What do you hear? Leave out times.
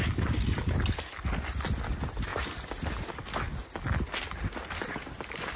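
A hiker's footsteps on a dirt mountain trail.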